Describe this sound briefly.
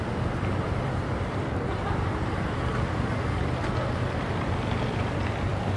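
Steady city traffic and street noise at a busy crossing: a constant low hum under an even hiss, with no single event standing out.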